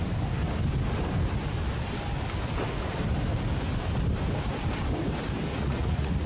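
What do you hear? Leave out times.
Wind buffeting the microphone over the rush of water and spray as the maxi trimaran Spindrift 2 sails fast through rough seas.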